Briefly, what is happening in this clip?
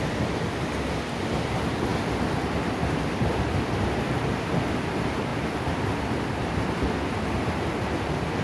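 Hailstorm: hail and heavy rain coming down in a dense, steady hiss that does not let up.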